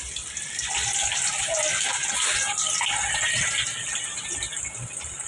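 Masala-coated tilapia pieces sizzling as they are laid into hot oil in a kadhai, a steady frying hiss with a brief louder flare about two and a half seconds in.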